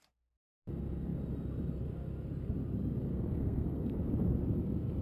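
Motor scooter riding along a road, with heavy wind rumble on the rider's microphone. It starts about a second in, after a short click and a moment of silence.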